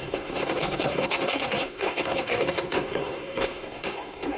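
Metal spoon scraping and stirring thick spiced dal masala in a metal kadhai, with many quick, irregular rasping scrapes and knocks against the pan as the dal fries in oil.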